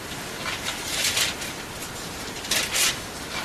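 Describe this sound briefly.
A few brief, soft rustles of paper Bible pages being handled, over a steady hiss.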